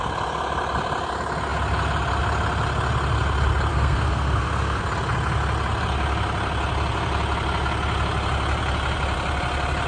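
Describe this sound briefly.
MaxxForce DT turbo diesel of an International 7300 truck idling steadily.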